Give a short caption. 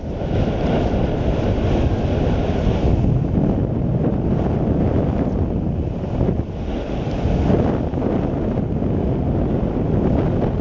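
Skydiving freefall wind rushing over the camera's microphone: a loud, steady, rumbling roar that swells and eases now and then.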